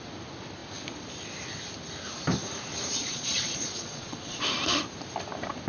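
A spatula stirring and scraping through thin liquid in a stainless steel saucepan, with a few sharp knocks of the spatula against the pan, the loudest about two and a half seconds in.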